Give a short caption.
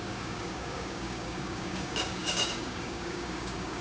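Steady low machine hum.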